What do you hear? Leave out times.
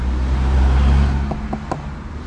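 A cat crunching dry kibble.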